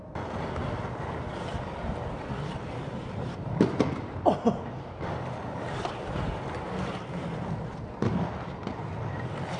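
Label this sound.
inline skates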